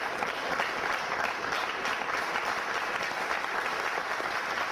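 Audience applauding steadily after a performance.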